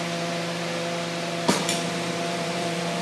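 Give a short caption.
Glassblowing torch flame hissing steadily, over a steady hum.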